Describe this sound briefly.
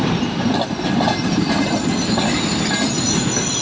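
Frecciarossa ETR 500 high-speed train rolling slowly along the platform as it comes in to stop.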